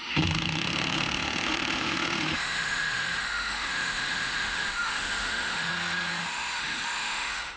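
Cordless power saw cutting through plank wall boards, running steadily under load; its note changes once about a third of the way through. It stops just before the end as the battery runs out.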